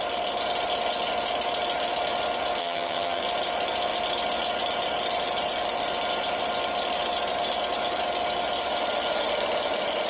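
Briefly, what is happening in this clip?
Class 67 diesel locomotive's two-stroke EMD 710 V12 engine idling steadily while the train stands in the station.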